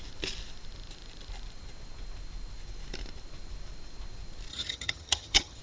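Small pointed craft scissors snipping through cardstock: a few separate snips, then several quick ones near the end.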